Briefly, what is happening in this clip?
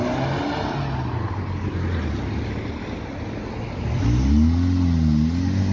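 Several cars accelerating past one after another, their engines revving up and dropping back repeatedly.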